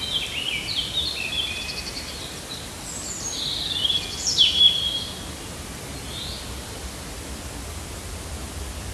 Soundscapes > Nature
20250418 18h00-21h00 - Gergueil forest chemin de boeuf
Subject : One of a few recordings from 10h37 on Friday 2025 04 18, to 03h00 the Saturday. Date YMD : 2025 04 18 Location : Gergueil France. "Chemin de boeuf". GPS = 47.23807497866109, 4.801344050359528 ish. Hardware : Zoom H2n MS mode (decoded in post) Added wind-cover. Weather : Half cloudy, little to no wind until late evening where a small breeze picked up. Processing : Trimmed and Normalized in Audacity.
21410, Rural, windless, Mid-side, France, Cote-dor, country-side, nature, Bourgogne-Franche-Comte, field-recording, Gergueil, Zoom-H2N, H2N, April, 2025, MS, ambiance, Forest, birds